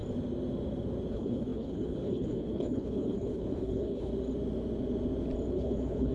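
Crickets: a steady high trill, joined about one and a half seconds in by a higher, short chirp repeating about twice a second. Under them runs a steady low rushing noise.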